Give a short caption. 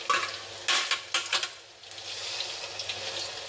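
Ground chili paste sizzling as it drops into hot cooking oil in a pan, with many irregular sharp taps and scrapes of a metal spoon knocking the paste out of a plastic food-chopper bowl and against the pan.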